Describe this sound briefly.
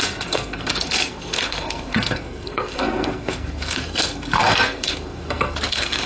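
Long kitchen knife sawing down through a baked apple charlotte, scraping and knocking through the baking paper onto the metal baking tray beneath in a string of irregular strokes.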